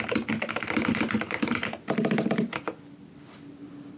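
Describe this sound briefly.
Fast typing on an AEK64 mechanical keyboard with dry-lubed SKCL Green Alps switches, which are linear, and AEKII keycaps.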